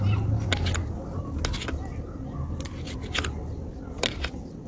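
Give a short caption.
Knitting needles clicking and tapping together as knit stitches are worked, a scattering of light, irregular clicks over a low handling rumble.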